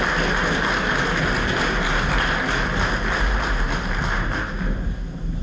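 Audience applauding, a dense patter of many hands clapping that dies down about four and a half seconds in.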